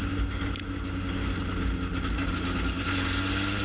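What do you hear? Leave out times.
Four-cylinder ministock dirt-track race car engine running hard under race load, heard from inside the cockpit. Its pitch wavers a little as the throttle changes.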